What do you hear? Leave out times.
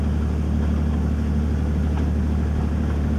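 Heavy construction machinery engine running steadily: a constant low drone that holds an even speed throughout.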